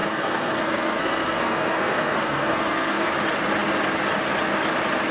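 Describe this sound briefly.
A loaded logging truck's diesel engine running steadily.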